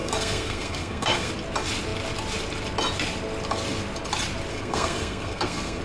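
Crisp deep-fried sweet corn kernels being tossed and mixed by hand and with a spoon on a ceramic plate: a continuous dry rattle and crackle of kernels, with sharp clicks of the spoon against the plate, the loudest about a second in. The crackly rattle is a sign the kernels are fried crunchy.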